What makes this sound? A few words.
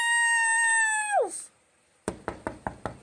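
scream, knocking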